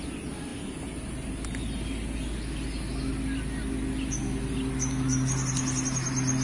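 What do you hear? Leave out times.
Outdoor ambience.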